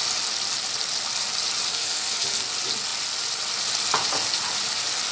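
Grated tomato and spice masala sizzling steadily in oil in a non-stick wok as it is cooked down, with one short click about four seconds in.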